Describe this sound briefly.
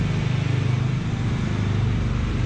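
Riding lawn mower's small engine running steadily under load as it pulls a car along.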